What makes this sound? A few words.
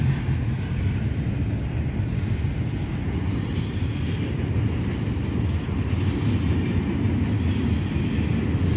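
freight train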